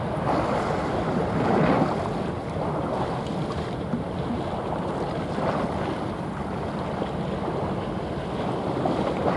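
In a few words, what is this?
wind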